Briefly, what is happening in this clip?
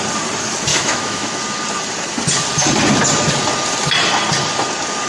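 Automatic case packing machine running.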